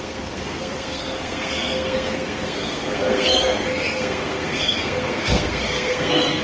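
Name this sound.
bird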